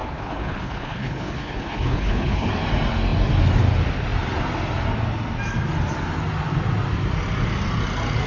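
Road traffic, with a large vehicle's engine rumbling past close by, loudest about four seconds in.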